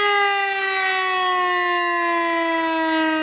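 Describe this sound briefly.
Civil defense siren winding down: one long wail that falls slowly and steadily in pitch the whole time.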